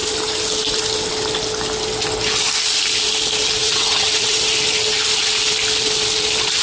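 Boiled eggs sizzling and crackling in hot mustard oil in a kadai. The sizzle swells several times as more eggs are slid into the oil, over a faint steady tone.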